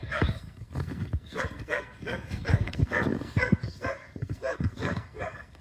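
A dog barking in a quick series of short barks, about three a second.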